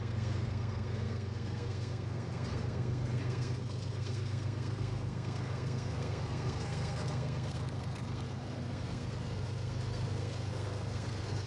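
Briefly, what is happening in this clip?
Diesel freight locomotives running with a steady low engine rumble as a freight train crosses a steel bridge.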